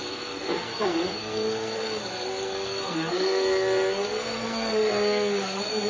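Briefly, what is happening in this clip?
Bissell bagless upright vacuum cleaner running steadily with a high motor whine as it is pushed over a shag rug and hard floor, picking up glitter and debris.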